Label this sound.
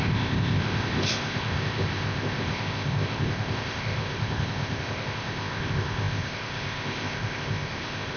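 freight train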